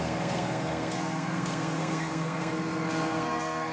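CNC milling machine running a carbide end mill through a turbine blade: a steady machining whine with several held tones over a hiss, and a faint tick about twice a second.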